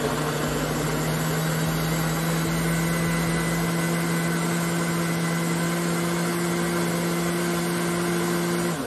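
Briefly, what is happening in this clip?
Ninja countertop blender starting abruptly and running at high speed, puréeing onion, scallion, tomato and liquid into a smooth sauce: a loud, steady whirring with a motor hum.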